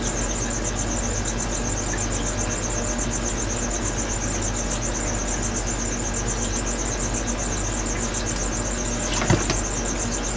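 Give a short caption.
Continuous high-pitched, rapidly pulsing chirring like crickets, over a steady low hum.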